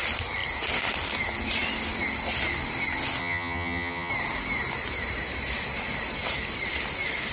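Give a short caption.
Night chorus of crickets and other insects: a steady high-pitched trilling, with a quick, evenly repeated short chirp beneath it. Occasional clicks and rustles of brush as someone walks through the undergrowth.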